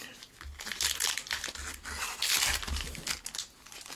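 Trading-card pack wrapper being torn open and crinkled by hand, in irregular crackling bursts with a few sharper rips.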